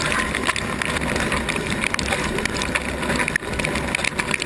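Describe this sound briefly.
Wash water from a Gorenje GS 53314 W dishwasher's spray arms spraying over the racks and dishes, heard from inside the wash tub as a loud, dense rushing.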